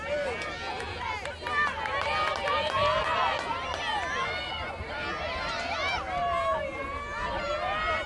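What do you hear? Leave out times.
Several voices calling out and chattering over one another around a lacrosse draw.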